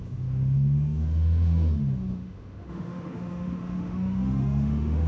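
BMW G80 M3's twin-turbo straight-six engine and exhaust revving up twice. The pitch climbs for about a second and a half, falls back, then climbs again for over two seconds.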